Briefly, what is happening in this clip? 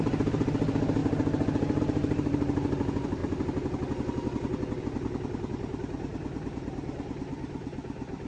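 Single-cylinder diesel engine of a Thai walking tractor ('e-taek') pulling a loaded passenger trailer, chugging steadily with fast, even firing pulses.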